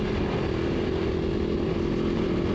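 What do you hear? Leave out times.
Suzuki Raider 150's single-cylinder four-stroke engine under way.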